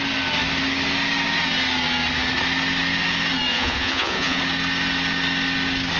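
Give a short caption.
Rear-load garbage truck's diesel engine held at raised revs for its hydraulics, dropping briefly and running back up several times as the packer and cart tipper work, with a few sharp metal clanks.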